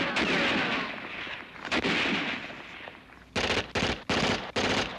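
Gunshots in a firefight: one shot with a falling whine trailing after it, another about two seconds later, then four quick shots in a row near the end.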